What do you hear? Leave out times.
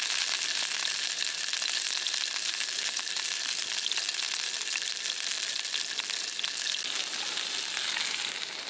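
Mackerel fillet sizzling and spitting in hot oil in a frying pan over a wood fire, a dense crackling hiss.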